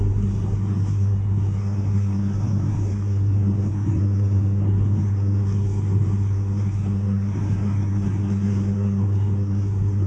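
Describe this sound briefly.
Tour boat's engine running at a steady cruising drone, heard on board.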